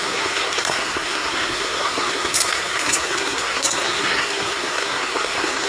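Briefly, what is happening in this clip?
A steady rushing background, like flowing water, with a few sharp clinks of a metal utensil against stainless-steel pots.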